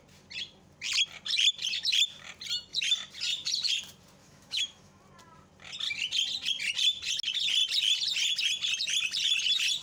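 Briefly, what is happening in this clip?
Javan myna giving bursts of harsh, rapid chattering calls.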